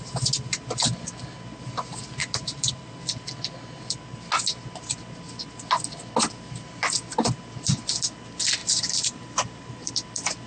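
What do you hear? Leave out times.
Hard plastic card holders (top loaders and thick cases) clicking against each other and scraping over a tabletop as stacks of trading cards are handled and set down. The sound comes as scattered short clacks and slides with gaps between them.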